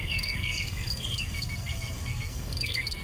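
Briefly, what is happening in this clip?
Outdoor nature ambience: a rapid, evenly pulsing high insect-like trill runs throughout, with many short bird chirps over it and a low rumble underneath.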